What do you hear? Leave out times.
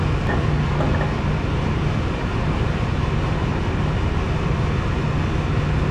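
Steady industrial machinery noise with a continuous low drone.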